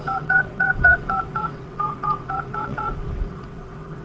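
Standard DTMF keypad tones of a Redmi Note 5 Pro's phone dialer: about a dozen short two-note beeps, roughly three to four a second, as digits are tapped. They stop a little after three seconds in.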